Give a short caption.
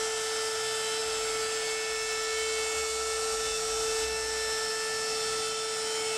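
DeWalt compact router running at a steady high speed with an even whine, routing out a hinge mortise in the wooden edge of a door through a hinge template.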